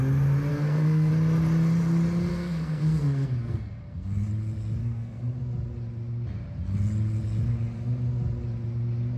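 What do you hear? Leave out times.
Engine of a rallycross 4x4 revving hard on a dirt course.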